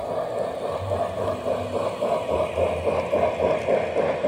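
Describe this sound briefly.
Toy electric train, a model steam locomotive pulling boxcars, running along the track, its motor and wheels humming and rattling, getting louder as it passes close by.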